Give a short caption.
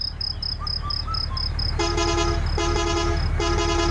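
A truck engine running steadily.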